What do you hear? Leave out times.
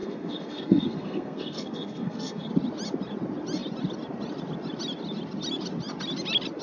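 Birds calling outdoors.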